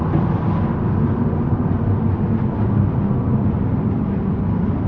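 Steady low rumble of a ferry's engines and onboard machinery, heard inside a passenger cabin.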